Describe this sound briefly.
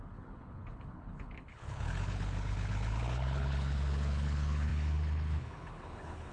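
A motor vehicle's engine running: a low rumble.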